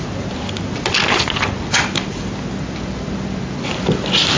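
Handling noise from a powder compact held in the hands: a few short rustles about a second in, one sharp click around two seconds, and another brief rustle near the end.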